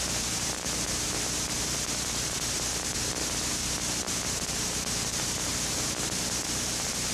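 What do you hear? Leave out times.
Steady hiss and low electrical hum with scattered faint clicks and crackles: the noise of a blank audio track on a copied VHS surveillance tape.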